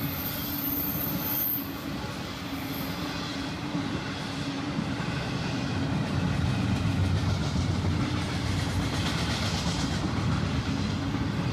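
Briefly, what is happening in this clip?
Florida East Coast Railway intermodal freight train's double-stack container cars and trailer flatcars rolling past, a steady rumble of steel wheels on the rails.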